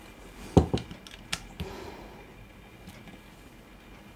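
A few small, sharp metal clicks, bunched between about one and two seconds in, as a tool works the circlip off the centre of a small engine's recoil starter pulley.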